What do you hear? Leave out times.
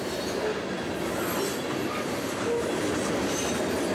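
Freight train of covered hopper cars rolling past close by: a loud, steady rumble of steel wheels on rail, with a thin, wavering high wheel squeal over it and a few sharp clacks as wheels cross rail joints.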